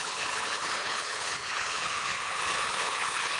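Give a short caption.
Volcanic fumarole venting steam.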